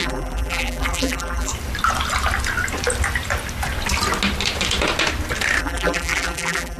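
Water poured from a plastic water bottle into a drinking glass, trickling and splashing, with many small clicks and crackles from the bottle and glass.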